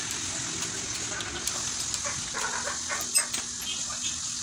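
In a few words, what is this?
dog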